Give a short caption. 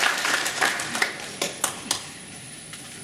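Audience applauding.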